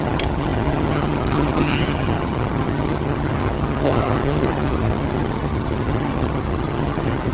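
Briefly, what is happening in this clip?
Steady, fairly loud low rumbling noise with no speech, like wind buffeting the recording microphone.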